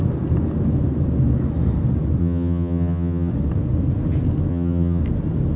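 Car road and engine noise heard from inside the cabin while driving: a steady low rumble.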